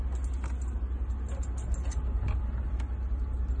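Steady low rumble with a few light clicks and knocks as a car's rear-cabin storage compartment is opened by hand.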